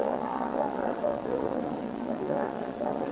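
Steady background noise of race-track broadcast audio, with faint, indistinct voices underneath.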